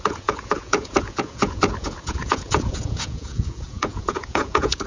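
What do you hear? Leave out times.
Plastic fish scaler scraping the scales off a small goby.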